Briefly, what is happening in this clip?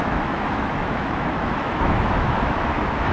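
City road traffic: a steady wash of noise from passing cars with a low rumble underneath.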